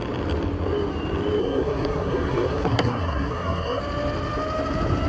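Dual belt-driven brushless motors of a DIY electric skateboard, run in FOC mode by dual VESCs, whining under throttle; the whine climbs steadily in pitch from about two and a half seconds in as the board picks up speed. Under it is a low rumble from the urethane wheels rolling on concrete, and a pair of sharp clicks about two and a half seconds in.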